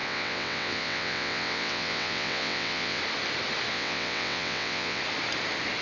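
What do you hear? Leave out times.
Steady rush of water from the creek in the canyon below, an even hiss that does not change, with a few faint ticks.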